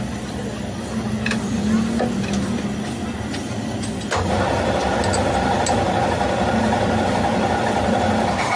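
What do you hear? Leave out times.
Metal lathe turning a crankshaft.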